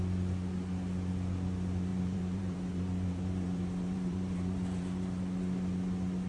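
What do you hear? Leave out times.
Steady low mechanical hum of kitchen machinery.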